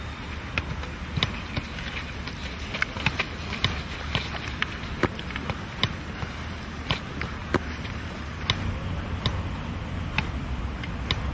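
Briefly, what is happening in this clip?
A football being kept up in the air.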